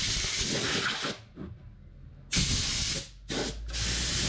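Hissing blasts from a spray nozzle blowing dust out of jackhammer parts: one long blast that cuts off about a second in, then after a short pause three quick blasts in a row, the last the longest.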